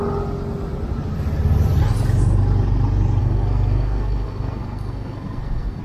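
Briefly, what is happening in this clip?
A motor vehicle drives past close by.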